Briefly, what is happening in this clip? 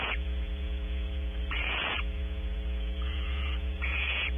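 Barn owl nestling's hoarse hissing begging calls, the rasping 'snore' with which owlets beg for food.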